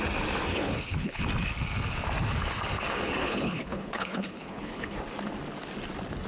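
Santa Cruz Bronson mountain bike riding down a dirt and gravel trail: tyres rolling over the loose surface, wind rumbling on the microphone, and the bike rattling over bumps. A few sharp knocks come about four seconds in, and then it goes quieter.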